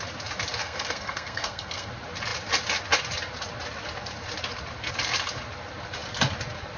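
Plastic bag of shredded mozzarella crinkling and rustling in irregular crackles as the cheese is shaken out over a pizza, over a steady low hum.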